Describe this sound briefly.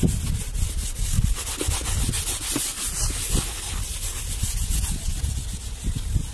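Baby oil being rubbed into a leather cavalry saddle by hand with a wad of cotton or paper, a steady run of scratchy rubbing strokes. The oil is being worked in to feed the dry leather and close its cracks.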